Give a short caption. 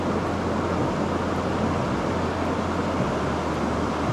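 Steady rush of a shallow river running fast over rocks and rapids.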